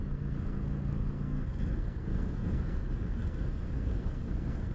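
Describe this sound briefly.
Kawasaki Vulcan 900 V-twin cruiser engine running steadily at cruising speed, heard with heavy wind rumble on a helmet-mounted camera microphone.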